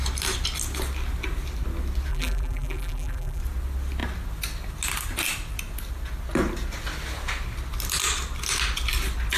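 Cooked spiny king crab shell being cracked and picked apart by hand: scattered small crackles and clicks, with one sharper snap about two-thirds of the way through and a quick cluster of cracks near the end.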